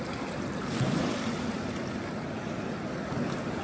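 Steady rushing outdoor noise of wind and water, with a single brief knock about a second in.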